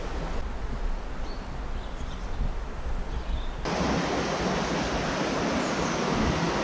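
Outdoor wind noise buffeting the microphone, unsteady in loudness, with a few faint bird chirps. About four seconds in it cuts abruptly to a steady, even hiss.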